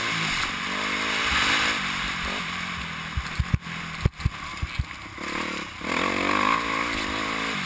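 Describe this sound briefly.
Motocross bike engine revving up and down as it is ridden over a dirt track, heard from a helmet camera.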